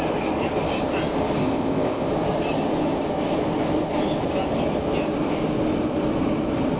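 Moscow metro 81-717/714 train running at speed through a tunnel: a steady, loud rumble of wheels on rail with a faint motor hum.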